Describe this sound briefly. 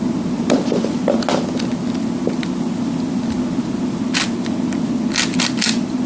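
Plastic 4x4 speed cube turned by hand: irregular sharp clicks and clacks as the layers are turned and snap into place, over a steady low hum.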